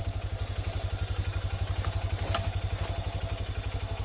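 Honda CRF150L's single-cylinder four-stroke engine running at low revs as the bike creeps along a trail, with an even, rapid chug, about a dozen beats a second. A couple of light clicks sound about two seconds in.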